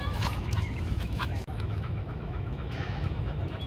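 Six-month-old Rottweilers panting, over a steady low rumble, with a few light clicks in the first second and a half.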